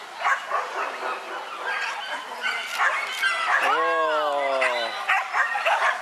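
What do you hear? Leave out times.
A dog barking repeatedly in short sharp yips over background voices.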